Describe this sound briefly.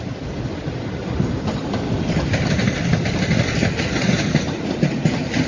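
Electric-hauled passenger train pulled by an EP09 locomotive, its coaches rolling past close by, with the wheels clattering over the rail joints in repeated spells over a steady rumble.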